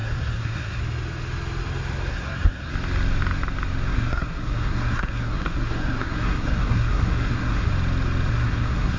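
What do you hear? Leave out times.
The engine and propeller of a 1948 Stinson single-engine plane in flight, a steady low drone heard inside the cabin.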